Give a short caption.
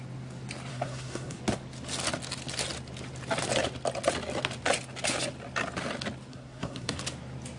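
Cardboard takeout pizza and wing boxes being handled and shifted on a table.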